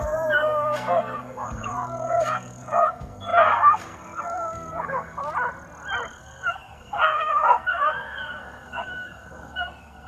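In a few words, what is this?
dogs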